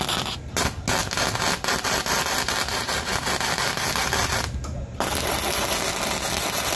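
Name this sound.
MIG welder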